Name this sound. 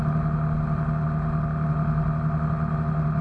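engine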